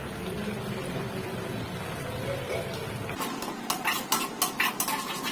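Masala sizzling in a metal kadai. From about three and a half seconds in, a spatula scrapes and clicks against the pan, two or three strokes a second, as the turmeric and chili powder are stirred in.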